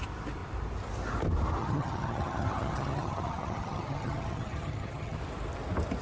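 A car door shutting once with a solid thud about one and a half seconds in, over the steady idle of a Subaru Levorg 2.0 GT-S's turbocharged flat-four engine.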